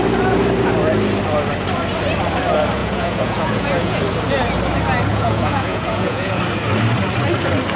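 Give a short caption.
Classic cars driving slowly past one after another, engines running, with spectators chatting.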